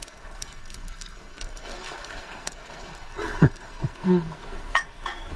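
Small sea waves lapping and trickling among shoreline rocks, with scattered small clicks.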